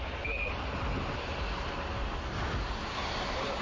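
Steady road traffic noise: a continuous rumble of cars on a busy street.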